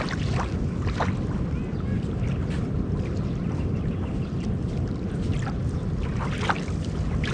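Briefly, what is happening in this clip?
Small wavelets lapping on a sandy beach at the edge of a calm sea: many small, irregular splashes and trickles over a steady low rumble.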